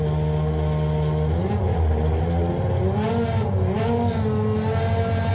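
V10 engine of a 2000 Prost AP03 Formula One car running while the car stands still. It idles steadily, then about one and a half seconds in it is given a few light throttle blips, the revs rising and falling before settling slightly higher.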